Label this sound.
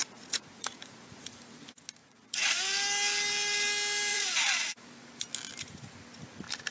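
grass trimmer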